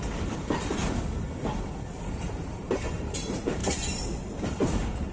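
Passenger train rolling slowly through a junction yard: a steady low rumble with irregular heavy clacks, about one a second, as the coach wheels cross rail joints and points. A brief high-pitched squeal about three and a half seconds in.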